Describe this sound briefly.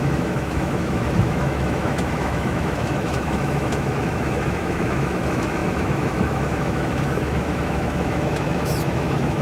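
A boat motor running at a steady low drone, unchanging in pitch and level.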